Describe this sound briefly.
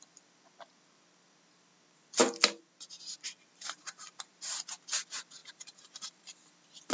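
A lidded cardboard trading-card box being unwrapped and opened by hand.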